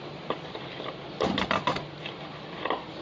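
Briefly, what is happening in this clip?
Light plastic handling noises by a gloved hand: a few short clicks and knocks.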